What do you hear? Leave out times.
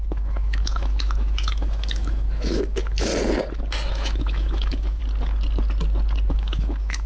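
Close-miked chewing of raw salmon sashimi.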